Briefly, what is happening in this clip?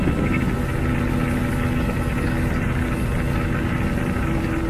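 Mercury outboard motor running steadily at speed under load, towing a banana boat, over the rush of water from its wake.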